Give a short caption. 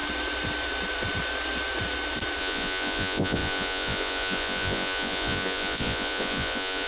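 Steady electrical hum with a thin, slightly wavering high whine, broken by a few faint clicks.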